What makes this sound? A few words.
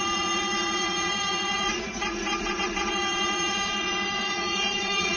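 air horn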